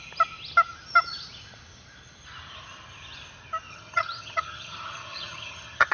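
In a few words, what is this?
turkey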